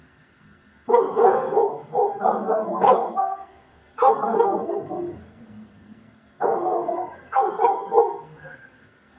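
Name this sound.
dog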